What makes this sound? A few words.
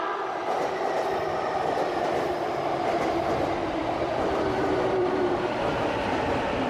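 train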